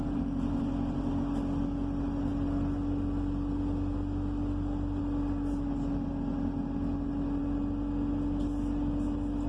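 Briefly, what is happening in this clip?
Buses of Somerset bus 43811's engine and drivetrain heard from inside the passenger saloon while driving.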